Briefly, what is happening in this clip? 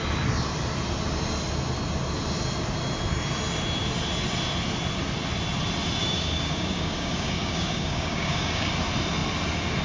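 Jet noise from an Airbus A330-200 freighter under pushback: a steady whine and rumble.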